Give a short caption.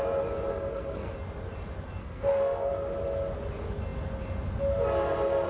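Approaching passenger train's horn sounding four blasts, each a chord of steady tones, the third the longest.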